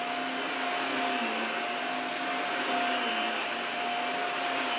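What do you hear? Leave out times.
Dyson Small Ball Multifloor upright vacuum cleaner switched on.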